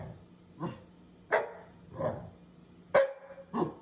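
A pit bull-type dog barking at close range: a string of about six short, sharp barks in quick succession, with some grumbling between them.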